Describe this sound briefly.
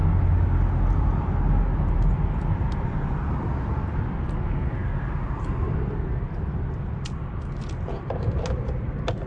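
Shears cutting bait crab on a fiberglass boat deck: scattered sharp clicks and crunches, over a steady low rumble.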